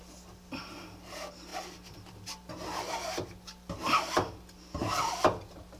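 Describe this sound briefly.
Plastic scraper dragged in repeated scraping strokes over a vinyl backdrop, pressing it flat against the glass of a tank.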